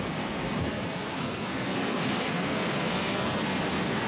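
Sea swell washing in against the rocks: a steady rush of surf that grows a little louder about two seconds in.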